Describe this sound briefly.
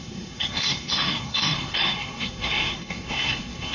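Metal dumbbell bar and weight plates being handled and adjusted by hand: a run of short, irregular metallic scrapes and clicks.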